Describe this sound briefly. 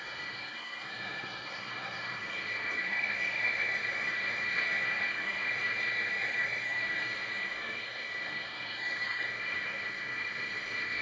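Webasto fuel-fired water heater running: a steady whine over a rushing noise.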